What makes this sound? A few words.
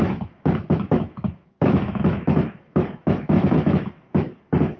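fireworks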